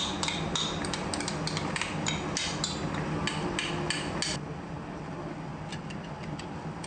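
A spoon clicking and scraping against a bowl in a quick run of strokes as chili seasoning paste is pushed off it into a pot of gamjatang, over a steady hiss from the simmering pot. The clicking stops about four seconds in.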